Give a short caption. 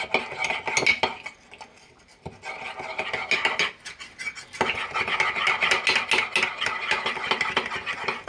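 A metal spoon stirs and scrapes around the inside of a ceramic mug, mixing a thick peanut butter glaze, with sharp clinks of the spoon against the mug wall.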